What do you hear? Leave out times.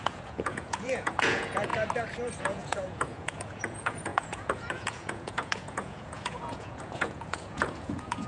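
Table tennis rally: the ball clicking off the paddles and the table in a quick, irregular series of sharp ticks.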